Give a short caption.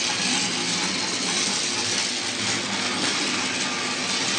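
Several battery-powered TrackMaster toy trains running at once on plastic track: a steady whirring of their small electric motors with a continuous rattling clatter of wheels and cars on the track.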